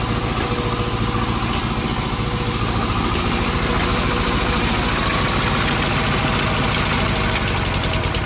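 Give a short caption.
Fiat 126p BIS's two-cylinder engine running steadily, firing on both cylinders.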